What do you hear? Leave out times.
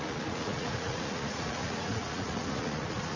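Steady rain and wind noise on the microphone over the running of an electric KRL commuter train passing along the track.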